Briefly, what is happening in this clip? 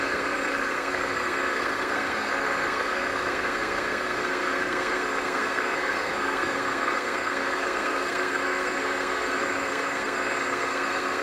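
Milling machine spindle motor running steadily with a hum made of several constant tones while a small cutter bores into a metal steam engine part.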